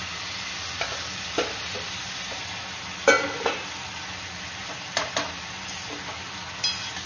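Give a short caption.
Chicken pieces and potatoes sizzling in mustard oil in a steel kadai as they are slow-fried in spiced masala (kosha) and stirred with a metal spatula.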